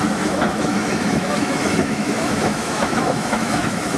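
Railway passenger carriages rolling past close by: a steady rumble of steel wheels on the rails, with some clicking over rail joints.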